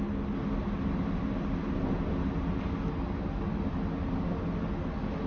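Steady mechanical hum with several low droning tones, unchanging throughout.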